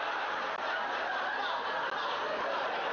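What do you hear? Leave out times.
Studio audience laughing, a loud crowd laugh that holds steady throughout.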